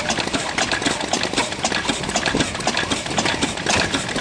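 Vintage Ruston stationary engine running steadily, with a rapid run of clattering knocks from its valve gear and crank over the low beat of the engine.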